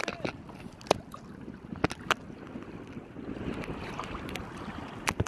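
Choppy bay water lapping and slapping against a kayak's hull, with wind on the microphone and several sharp knocks scattered through.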